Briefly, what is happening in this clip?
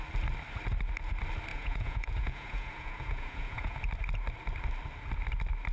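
Honda CRF450X four-stroke single-cylinder dirt bike engine running at speed, heard through a helmet-mounted camera. Heavy wind buffeting on the microphone and knocks from the rough trail partly bury the engine.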